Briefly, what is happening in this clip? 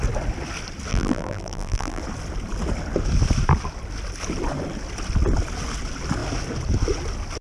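Sit-on-top kayak being paddled over a choppy sea: water splashing and sloshing against the hull with the paddle strokes, under a heavy rumble of wind on the microphone.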